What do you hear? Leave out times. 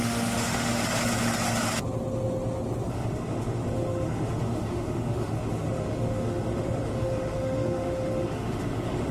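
New Holland TX62 combine harvester running under load, heard from inside the cab: a steady machine drone with a constant hum and whine.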